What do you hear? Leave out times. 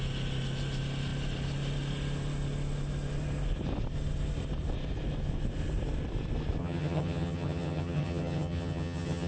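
Yamaha YZF-R25's parallel-twin engine running at a steady, moderate speed while riding.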